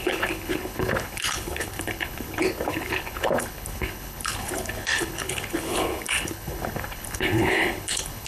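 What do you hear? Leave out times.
Close-up eating sounds: goat meat and efo riro vegetable soup chewed with wet smacking and clicking mouth noises.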